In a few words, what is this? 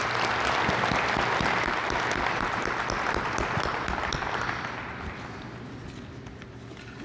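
applause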